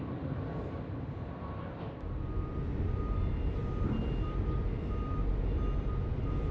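A vehicle's reversing alarm beeping about twice a second over a low rumble that gets louder about one and a half seconds in.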